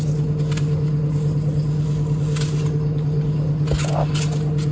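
Y-peeler scraping the skin off an apple in a few faint strokes, over a steady low hum.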